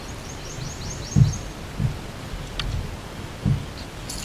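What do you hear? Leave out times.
A songbird singing a quick run of repeated high chirps. Under it come four low thumps.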